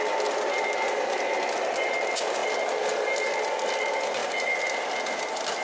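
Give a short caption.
Lionel O-gauge Rock Island Rocket train with two E6 diesel locomotives running steadily on Fastrack, its passenger cars rolling past with a steady whirring rumble.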